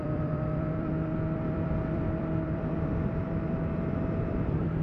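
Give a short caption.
Motorcycle engine heard from the rider's seat, rising slowly in pitch as the bike accelerates.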